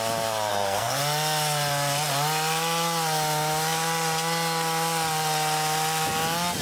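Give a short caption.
Stihl MS211 two-stroke chainsaw running under load as its freshly sharpened Oregon PowerSharp chain cuts through a stack of firewood logs.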